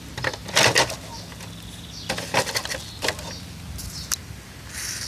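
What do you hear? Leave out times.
Scattered sharp plastic clicks and knocks from a vintage Nikko RC truck's plastic body shell and chassis being handled.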